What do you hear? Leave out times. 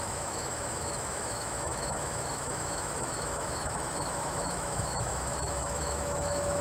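Steady insect chorus, a high buzz with a regular chirp.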